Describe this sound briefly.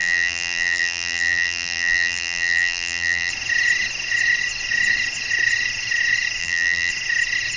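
Evening animal chorus.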